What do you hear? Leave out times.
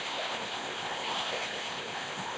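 Canister vacuum cleaner running steadily as its nozzle is pushed across a shag rug. The level swells a little now and then as the nozzle moves.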